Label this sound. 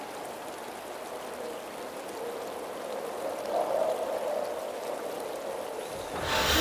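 river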